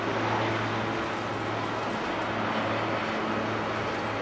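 Jet engines of a Boeing 747-400 running at the airport: a steady rush with a constant low hum under it.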